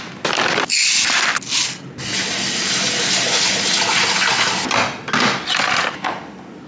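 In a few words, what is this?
water tap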